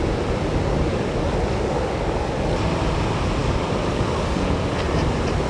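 Ocean surf washing in at the shoreline: a steady rush of breaking waves and whitewater.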